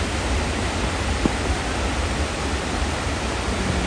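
Shiraito Falls, a waterfall, giving a steady, even rush of falling water, with one brief click about one and a half seconds in.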